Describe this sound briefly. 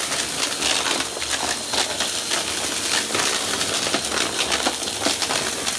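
Upright vacuum cleaner running on carpet with its brushroll spinning and a steady motor hum.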